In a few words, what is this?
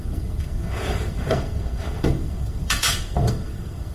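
3D printer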